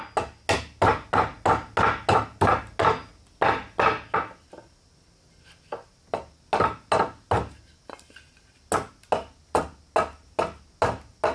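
Carving hatchet chopping into a block of cypress wood, hewing off chips in rapid sharp strikes, about three a second. The strikes stop for about a second and a half near the middle, resume briefly, pause again, then continue steadily.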